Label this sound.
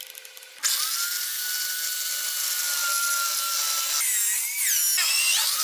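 electric drill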